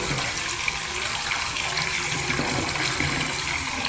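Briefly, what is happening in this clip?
Water running from a washroom faucet over hands in a sink.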